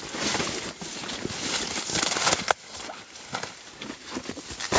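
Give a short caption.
Rustling and crinkling of a foam sleeping pad and camping gear being handled and laid out in a tarp-walled tent, with many small knocks and clicks throughout.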